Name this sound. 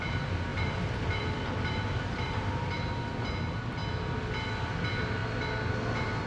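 steam locomotive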